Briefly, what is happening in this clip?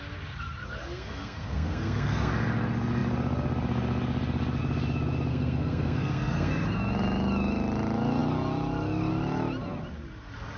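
A car doing donuts: the engine is held at high revs with the rear tyres spinning and squealing.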